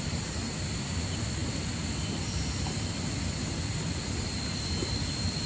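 Steady outdoor ambience: a continuous high-pitched insect drone over an even, low rushing noise, with a few faint ticks.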